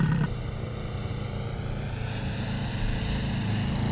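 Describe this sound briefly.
Gas-powered 3W 70 R2 inline twin-cylinder two-stroke model-aircraft engine and propeller running in flight on a large RC warbird model.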